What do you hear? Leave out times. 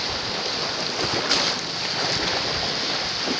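Sea waves washing against shoreline rocks.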